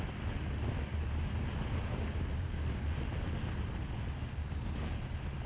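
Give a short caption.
A car driving along a road: steady road and wind noise with a deep, even rumble and no change in engine pitch.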